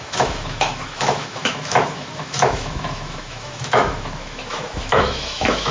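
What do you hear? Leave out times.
Kitchen knife chopping tomato on a mango-wood cutting board.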